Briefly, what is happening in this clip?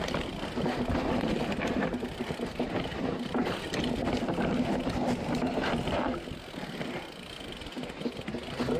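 Mountain bike riding fast down a dirt forest trail: tyres rolling over soil and roots, with frequent knocks and rattles from the bike over bumps.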